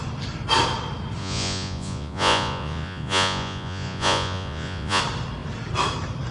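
A man's sharp, hissing exhales through the mouth, about one a second, each timed with a punch as he throws uppercuts.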